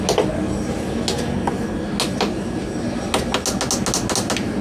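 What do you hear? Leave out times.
Control-panel buttons of a Dowell IC-28 induction cooker pressed by finger, giving sharp clicks: a few spaced presses.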